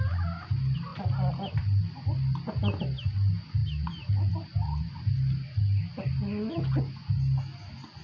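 Backyard chickens clucking and giving short high peeps while pecking at feed on concrete, with scattered light pecking clicks. A low pulsing sound runs underneath.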